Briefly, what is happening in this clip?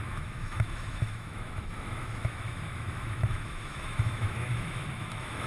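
Wind buffeting a head-mounted camera's microphone during a fast ski descent, with the skis hissing and scraping over packed snow.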